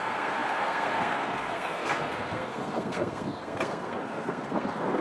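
City street traffic noise, steady and fairly loud, with a steady whine from a running vehicle that fades out about one and a half seconds in and a couple of sharp clicks.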